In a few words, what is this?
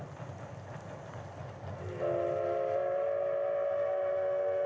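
steam train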